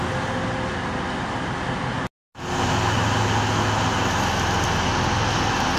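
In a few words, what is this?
station ambience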